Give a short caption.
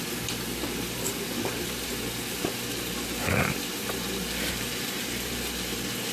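Sliced sausage sizzling steadily in oil in a nonstick frying pan.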